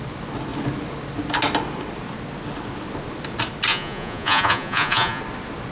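Allen wrench clicking against a bolt and a black steel futon hinge while the bolt is tightened by hand: several small metallic clicks, mostly in pairs, over a steady hiss.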